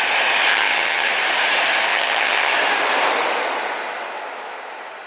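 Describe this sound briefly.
Class 91 electric locomotive and its express coaches passing at speed on wet rails.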